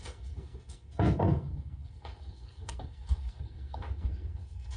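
A silicone spatula stirring thick chili in a stainless steel pot, with a few light knocks against the pot's side. One short louder sound comes about a second in.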